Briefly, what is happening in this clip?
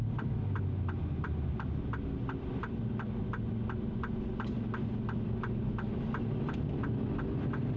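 Lorry's diesel engine running at low speed, heard from inside the cab, its pitch shifting slowly as the truck slows and turns. Over it, the turn-signal indicator ticks steadily and evenly throughout.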